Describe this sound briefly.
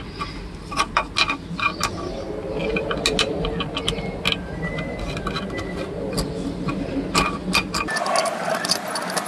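Light metallic clicks and taps as small steel screws are picked up and set into nuts in a 3D-printed plastic hub.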